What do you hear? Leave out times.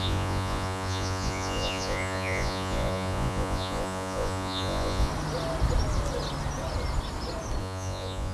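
Outdoor birdsong ambience: many small birds chirping and trilling in short scattered calls over a steady low rumble of background noise.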